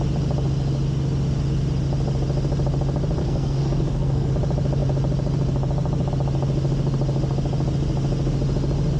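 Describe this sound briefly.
Helicopter engine and rotors running in steady flight, heard from inside the cabin as a loud, constant drone with a strong low hum.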